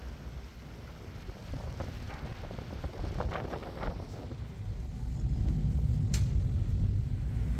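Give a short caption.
Wind buffeting the microphone on the open deck of a river ferry, a gusty low rumble.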